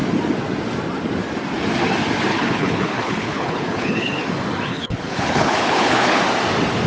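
Large sea waves breaking and washing in the shallows, a steady rushing surf that swells and ebbs, with wind buffeting the microphone. The surf comes up louder after a brief drop about five seconds in.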